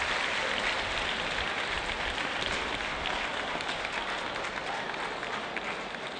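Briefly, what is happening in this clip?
Audience applauding after a dance performance, the clapping slowly dying away.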